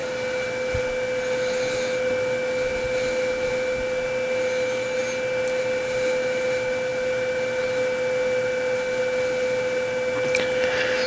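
A steady electrical hum: one mid-pitched tone with fainter higher tones above it. A few faint clicks of small plastic parts being handled come near the end.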